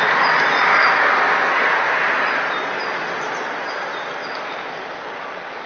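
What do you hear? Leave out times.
Steady rushing outdoor ambience with short, high bird chirps scattered through it, the whole fading gradually away.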